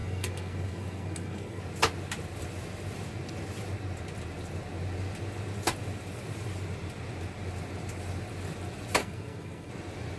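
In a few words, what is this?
knock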